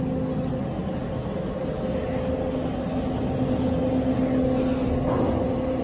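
KONE EcoDisc traction elevator heard from inside the car: a steady hum and low rumble as the car closes up and travels down, with a short knock near the end.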